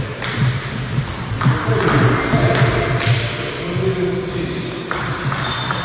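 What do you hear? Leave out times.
Table tennis ball clicking off bats and the table during a serve and rally: sharp, separate ticks at irregular spacing. A low steady hum runs underneath.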